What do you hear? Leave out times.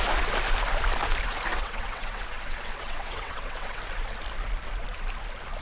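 Shallow, muddy Mojave River running over gravel and stones: a steady rushing, rippling water sound.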